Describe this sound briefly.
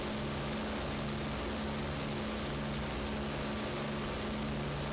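The four Rolls-Royce Merlin V12 engines of Lancaster bomber PA474 running steadily in flight, heard from inside the aircraft, with an uneven pulsing under the drone and a constant rush of air.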